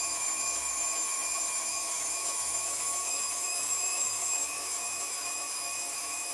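KitchenAid tilt-head stand mixer running on high with a steady motor whine, whipping hot sugar syrup and gelatin into marshmallow.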